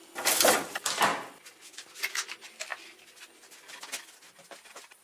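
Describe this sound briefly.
Plastic bowl and plastic spoon being handled: scattered clatters and sharp knocks.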